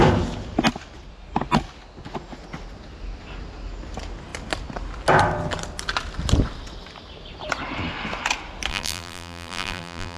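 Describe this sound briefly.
Handling noise from an arborist's climbing harness and gear: scattered sharp clicks and clinks with short rustles, mixed with footsteps on grass.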